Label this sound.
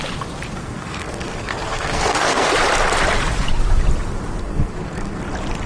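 lapping waves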